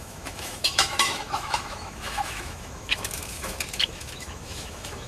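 Hands pressing a fish steak into a steel bowl of coarse, dry, flaky crumb coating: crunchy rustles and scrapes in short clusters, busiest between a half and two seconds in.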